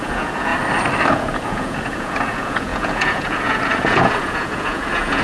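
Traxxas TRX-4 RC rock crawler with a Jeep Wrangler Rubicon body crawling slowly down a rock ledge: the low running noise of its electric motor and drivetrain, with a few sharp knocks as the tyres and chassis bump over rock and dirt.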